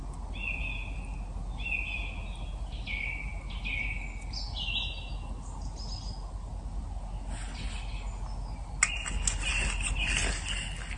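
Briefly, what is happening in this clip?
Birds singing, with short repeated chirps, over a faint low background hum, with a few sharp clicks close by.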